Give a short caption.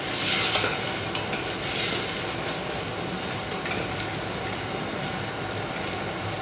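A spoon stirring ful medames with onions and tomato cooking in oil in a stainless steel pot, over a steady sizzle.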